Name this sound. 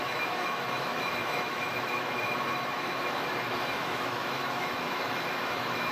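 train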